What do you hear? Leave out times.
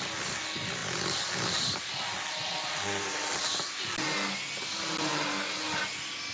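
Handheld angle grinder with a sanding disc running and sanding along a wooden board, a steady hiss.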